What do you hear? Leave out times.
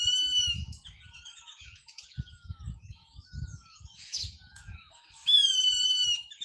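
A flock of small birds chirping busily.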